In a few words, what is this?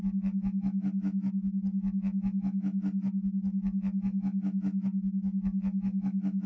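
pulsing tone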